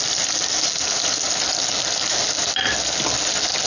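Onion, tomato and green chilli sizzling in hot oil in a kadai, a steady hiss full of fine crackles, as ginger-garlic paste is poured into the oil.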